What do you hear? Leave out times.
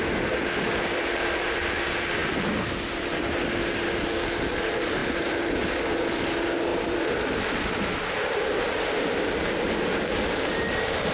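Riding a Lime electric scooter: steady wind and road rumble.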